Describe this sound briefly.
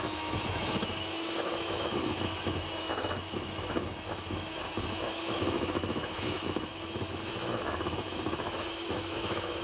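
Electric hand mixer running steadily at high speed, its beaters creaming butter in a metal bowl: a steady motor whine with the beaters clattering against the bowl. This is the stage of beating the butter until it turns fluffy and pale.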